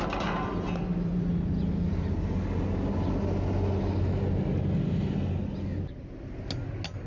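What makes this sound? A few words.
hand saw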